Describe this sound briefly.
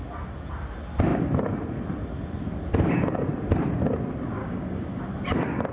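Aerial fireworks bursting.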